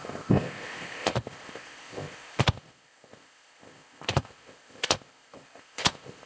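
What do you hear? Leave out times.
A nail gun firing about two dozen single shots at irregular spacing, driving nails into hardwood panels as a cabinet box is fastened.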